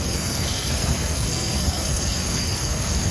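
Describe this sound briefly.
Six-horse hitch of Clydesdales trotting past with a wagon on soft arena dirt: dull hoofbeats and harness and wagon rattle, growing a little louder as the team comes close. A steady high-pitched whine runs under it.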